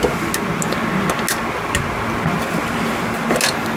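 A few light clicks and taps from a car stereo's sheet-metal chassis and plastic parts being handled during disassembly, the sharpest about one and a half seconds in and another near the end.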